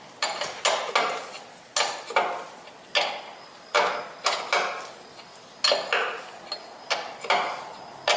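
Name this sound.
wrench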